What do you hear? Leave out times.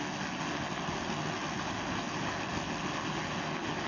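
Corn harvester running with its engine and machinery at work, giving a loud, steady, unbroken mechanical noise.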